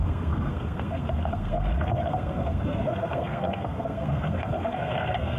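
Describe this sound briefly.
A steady low rumble, with a wavering mid-pitched hum that swells up and dies away several times.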